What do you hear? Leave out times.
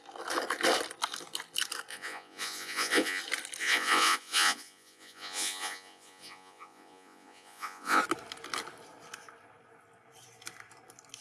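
Clear packing tape pulled off the roll, and a plastic bag and cut plastic bottles crinkling and scraping as they are handled. The sounds come in a series of irregular rasping bursts with short pauses between them.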